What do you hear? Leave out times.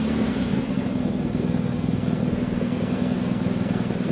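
Motorcycle engine running steadily at low speed.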